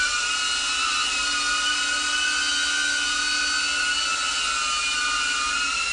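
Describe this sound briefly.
DJI Avata FPV drone's motors and propellers in flight, a steady high whine that wavers slightly in pitch as the throttle shifts.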